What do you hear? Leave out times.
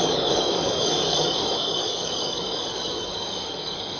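New York City subway train of R62A cars pulling into the station and slowing.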